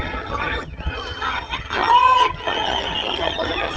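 Speech only: men talking and calling out, with a louder drawn-out shout about two seconds in.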